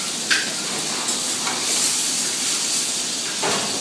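Steaks sizzling in frying pans on a gas range: a steady hiss, with a couple of brief sharp sounds about half a second in and near the end.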